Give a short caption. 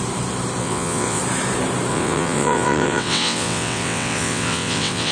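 Vehicle engine idling steadily.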